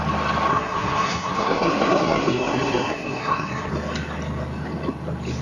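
Boat engine idling steadily, a constant low hum.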